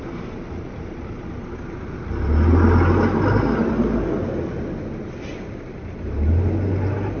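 Truck engine running nearby over a steady rushing background, swelling louder for a couple of seconds about two seconds in and again briefly near the end.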